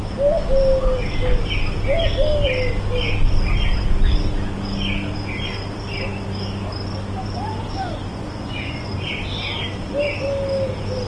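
Outdoor rural ambience: a steady, high insect trill with birds chirping and a lower, falling whistled call repeated a few times. A low rumble fades out about four and a half seconds in.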